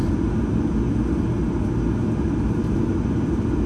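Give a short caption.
Boeing 737-800 cabin noise in flight.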